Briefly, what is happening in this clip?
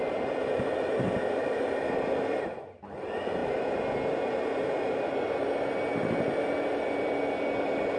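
Electric hand mixer running at low speed, its beaters whipping cream cheese frosting with powdered sugar in a plastic bowl.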